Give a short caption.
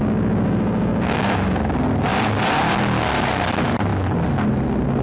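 Straight-piped 2013 Subaru STI's turbocharged 2.5-litre flat-four, heard at its quad exhaust tips: it runs at a steady idle.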